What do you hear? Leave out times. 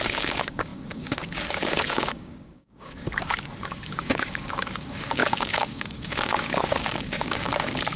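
Hands squeezing and crumbling clumps of wet red dirt, crumbs crunching and dropping into shallow water with sloshing and splashing.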